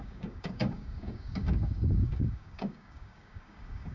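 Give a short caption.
Irregular clicks, knocks and thuds of parts being handled and fitted on a pickup truck door.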